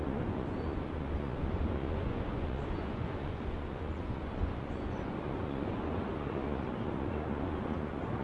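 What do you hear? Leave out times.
Steady, deep rumbling roar of an erupting lava vent, unchanging throughout.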